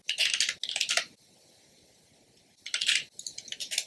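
Computer keyboard typing: quick runs of keystrokes in the first second or so and again near the end, with a pause of about a second and a half between.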